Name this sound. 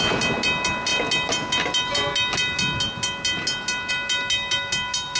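crossing bell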